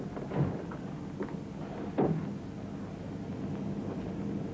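A door shutting with a single thud about two seconds in, after a lighter knock, over a steady low hum.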